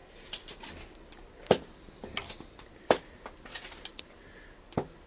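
Dishes and utensils being handled: scattered sharp clicks and knocks, about six of them, roughly one a second, some with a short ring.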